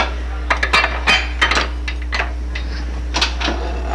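Steel dough hook being fitted onto the shaft of a large commercial stand mixer: a series of sharp, irregular metal clanks and clicks.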